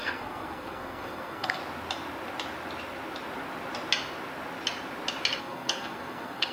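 A metal spoon clicking and scraping against the rim of a mixing bowl as cake batter is scraped out into a cake mould: about a dozen light, irregular clicks over a steady hiss.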